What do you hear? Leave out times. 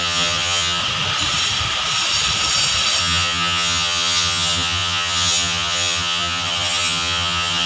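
A rag scrubbing and wiping the inside of a metal front axle housing, heard as an uneven scratchy rubbing over a constant hiss.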